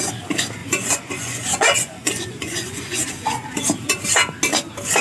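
Metal spatula scraping and clicking irregularly against a metal kadai as it stirs semolina being dry-roasted in ghee and butter.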